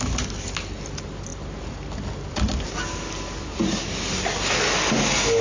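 Soft handling noise from an acoustic guitar held before playing: a few light knocks and a short rustle, with no strumming yet.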